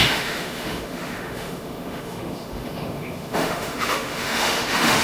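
Nylon fabric and frame of a portable travel cot rustling in a few short swishes as its top rail is handled, with faint bird calls in between.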